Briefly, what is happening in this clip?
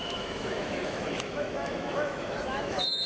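Gym crowd chatter.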